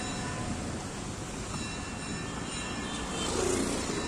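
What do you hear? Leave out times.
Street traffic.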